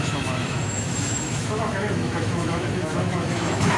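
Busy eatery room noise: background voices over a steady low hum.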